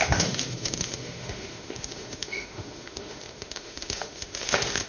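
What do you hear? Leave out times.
Egg, cream and cheese filling beaten with a utensil in a stainless steel bowl.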